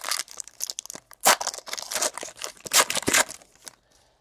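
Foil wrapper of a baseball card pack being torn open and crumpled by hand: dense crinkling and crackling, loudest twice in the middle, stopping about four seconds in.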